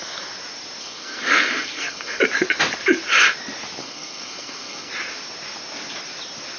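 A child's quiet breathy sounds and sniffs with bedding rustling, in a short cluster from about one and a half to three and a half seconds in, the loudest breath near the end of the cluster.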